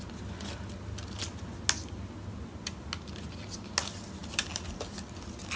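Small paper snips cutting thin die-cut cardstock: a string of faint, sharp snips, irregularly spaced, about a dozen in all.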